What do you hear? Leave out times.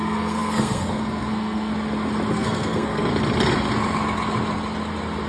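Heavy truck's diesel engine running steadily.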